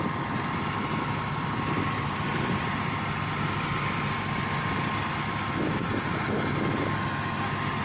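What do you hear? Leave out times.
Heavy-haul Volvo FH16 tractor unit's big diesel engine running steadily at low revs as it creeps forward pulling a 700-tonne load.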